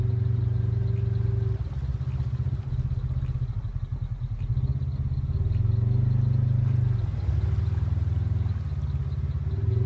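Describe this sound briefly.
Off-road vehicle engine running close by while driving a muddy trail.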